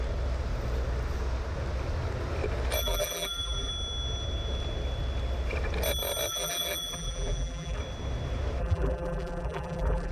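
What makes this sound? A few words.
bicycle bell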